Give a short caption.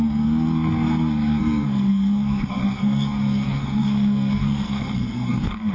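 Sea-Doo personal watercraft engine running at speed.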